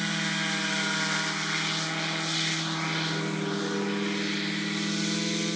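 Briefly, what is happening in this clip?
Small hovercraft's engine and ducted fan running, growing louder as the craft approaches.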